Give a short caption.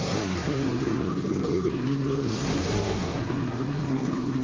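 Car engine running with its crankshaft counterweights and webbing cut off and its oil pan removed, idling steadily.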